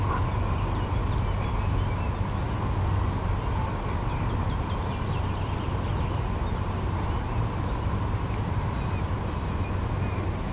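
Steady open-air background noise with faint, scattered bird chirps and calls.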